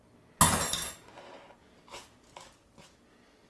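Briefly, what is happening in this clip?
A fork and a spoon dropped one after the other into a metal bowl.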